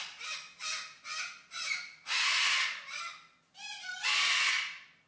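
Parrot screaming: a run of short harsh squawks, then two long, loud, raspy screams about two seconds apart.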